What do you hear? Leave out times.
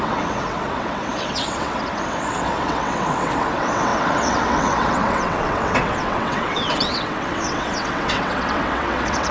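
Outdoor ambience: a rushing noise that slowly swells and fades several times.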